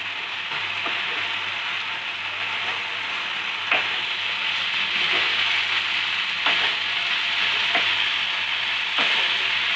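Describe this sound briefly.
Minced soya frying in oil in a non-stick pan, sizzling steadily while a wooden spatula stirs it.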